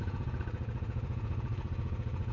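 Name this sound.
motorcycle engine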